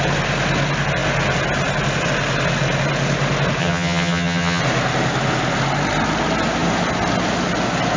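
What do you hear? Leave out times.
Massey Ferguson tractor engine running steadily while it drives a pull-type ear-corn picker, with the picker's mechanical clatter over the engine.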